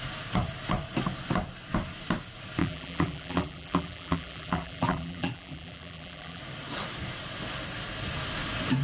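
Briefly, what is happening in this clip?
Minced meat sizzling as it fries in a stainless steel pot, stirred and broken up with a plastic utensil that clacks irregularly against the pot.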